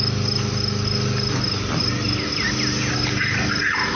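Insects chirping in a steady high pulsing trill over a steady low hum, with a few brief high squeaks near the end.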